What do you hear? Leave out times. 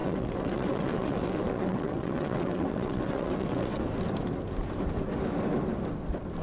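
Rain pattering steadily on a car windshield, heard from inside the car, swelling louder a few times as the rain comes down harder.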